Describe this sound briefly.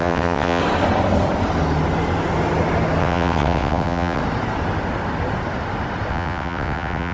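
Steady road traffic noise.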